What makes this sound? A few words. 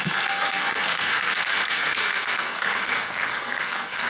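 audience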